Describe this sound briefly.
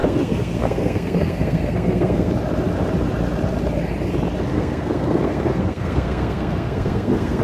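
Small motorboat under way, its engine running at a steady drone, with wind buffeting the microphone and water rushing past the hull.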